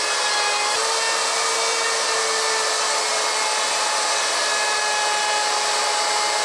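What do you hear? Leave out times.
Ryobi trim router running steadily as it cuts wood, a constant whine that sags slightly in pitch whenever the bit takes a heavier cut.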